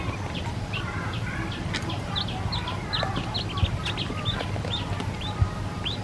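Newly hatched ducklings peeping, many short high chirps overlapping at several a second, with a few sharp knocks.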